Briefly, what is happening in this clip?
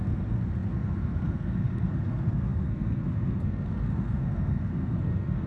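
Inside the cabin of a Boeing 737 with its jet engines at takeoff power: a steady, loud, deep noise during the takeoff roll and liftoff.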